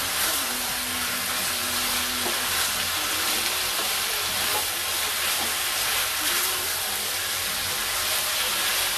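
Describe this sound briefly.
Mushrooms and green chillies sizzling steadily as they are stir-fried in a wok, with a spatula stirring and scraping through them against the pan.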